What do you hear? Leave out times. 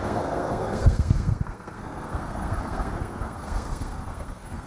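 Outdoor noise of wind buffeting the microphone in gusts.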